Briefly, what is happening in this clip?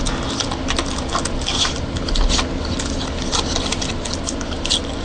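Light, irregular clicks and taps of a deck of playing cards being handled and tucked into its cardboard box.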